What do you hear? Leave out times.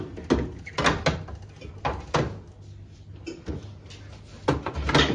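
Kitchen handling sounds.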